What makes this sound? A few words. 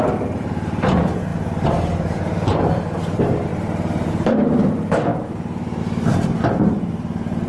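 engine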